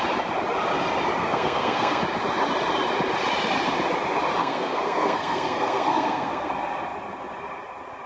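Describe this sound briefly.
The Flying Scotsman, an LNER A3 steam locomotive, approaching and passing at speed with its train of coaches.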